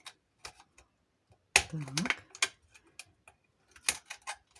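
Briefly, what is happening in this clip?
Irregular sharp clicks and crackles of stiff plastic-bottle strips being handled and bent outward by hand.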